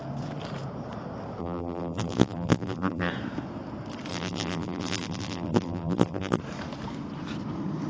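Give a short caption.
Scattered sharp knocks and scrapes of a climber's hands and boots on bare rock during an unroped scramble, about seven in all, over a steady hiss.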